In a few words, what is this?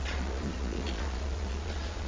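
altar vessels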